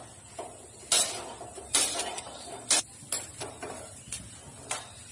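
A string of sharp clicks and light metal clinks, about ten over five seconds, thinning out near the end: a gas stove burner being lit with a hand-held spark lighter and a small steel pan being set and shifted on the burner grate.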